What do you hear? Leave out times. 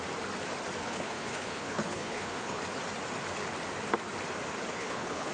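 Small mountain stream rushing and splashing over rocks, a steady unbroken sound. A few sharp knocks stand out over it.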